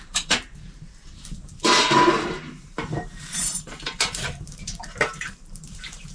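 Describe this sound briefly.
Metal cooking pots and utensils clinking and knocking at an open wood fire.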